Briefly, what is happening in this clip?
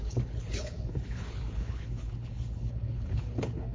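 Plastic interior trim being handled.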